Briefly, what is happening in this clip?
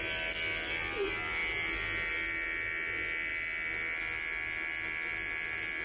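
Cordless electric hair clippers running with a steady buzz while trimming the hair on the sides of the head around the ear.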